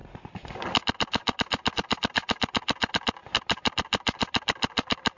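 Paintball marker firing a rapid, evenly spaced stream of shots, about ten a second, starting about half a second in after a few scattered clicks.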